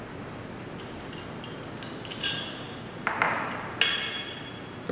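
Tubular steel frame leg of an airless paint sprayer being worked loose and lifted off: a few light metal clicks, then two sharp metallic clinks that ring on, about three and four seconds in.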